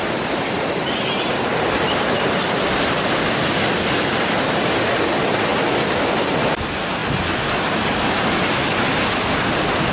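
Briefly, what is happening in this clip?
Rough sea surf: storm waves breaking against concrete breakwater blocks and washing up the beach, a steady rushing noise.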